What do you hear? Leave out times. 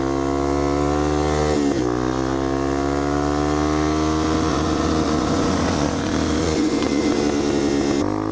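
Yamaha TT-R230 dirt bike's single-cylinder four-stroke engine pulling under load.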